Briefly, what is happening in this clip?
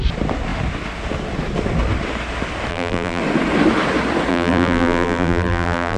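Wind rushing over an action camera's microphone during a snowboard run downhill, with the steady hiss of a snowboard sliding over snow.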